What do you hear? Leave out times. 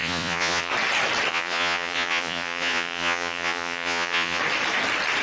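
Audience applauding.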